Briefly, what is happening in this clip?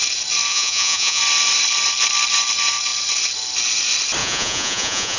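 Wood lathe spinning a wooden spindle while a hand-held turning tool cuts it.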